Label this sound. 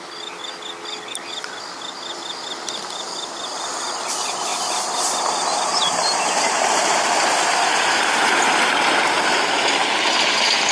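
insect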